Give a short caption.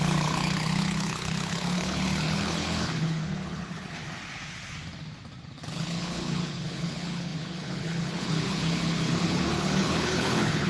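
Coolster 125 cc youth ATV's single-cylinder four-stroke engine revving hard under full throttle as the quad drives off.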